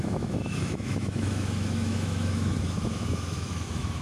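Motorcycle engine running steadily at low speed, heard from on the moving bike, with road and wind noise.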